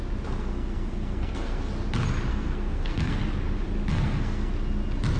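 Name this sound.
basketball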